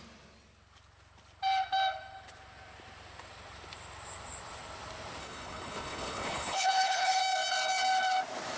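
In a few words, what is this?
train horn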